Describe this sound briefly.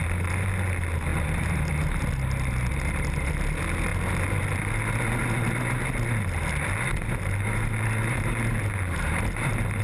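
Motocross dirt bike engine heard up close from a camera on the bike, running hard with the revs rising and falling again and again as the rider accelerates, shifts and backs off through the track's turns.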